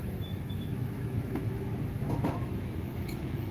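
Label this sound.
street traffic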